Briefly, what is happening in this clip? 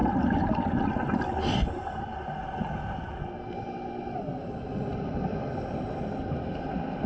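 Scuba diver breathing through a regulator underwater.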